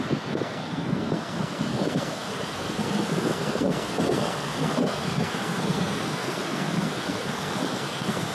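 Steady rush of Niagara's Horseshoe Falls pouring over its brink, with wind buffeting the microphone in uneven gusts, mostly in the first half.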